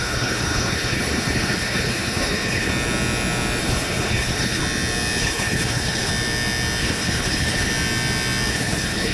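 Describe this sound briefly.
Steady electrical buzz from the contactor on an air handler's electric heat kit, humming continuously at an even level.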